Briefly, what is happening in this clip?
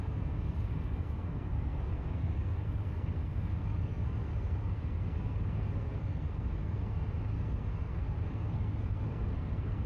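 Steady low rumble of a car at highway speed on a wet road, heard from inside the cabin: tyre and road noise.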